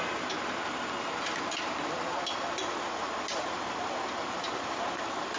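Light irregular clicks and taps of tools and hardware as workers rig a crashed bus's front to a tow truck, over a steady background hiss. About seven clicks are spread unevenly through the sound.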